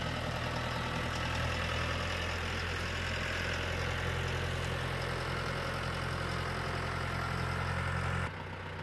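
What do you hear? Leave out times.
Branson 7845C tractor's diesel engine running steadily with its loader holding a boom sprayer.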